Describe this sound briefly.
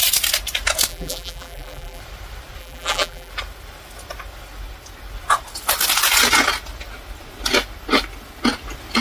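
Crisp bites into a toasted pepperoni ciabatta.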